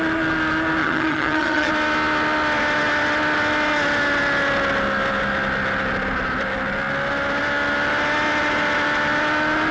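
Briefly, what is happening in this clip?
Racing superbike engine heard from onboard, pulling hard under throttle.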